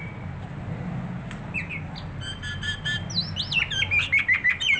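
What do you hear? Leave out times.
Songbirds chirping and calling, many quick high chirps, slurred whistles and a rapid trill following one another throughout.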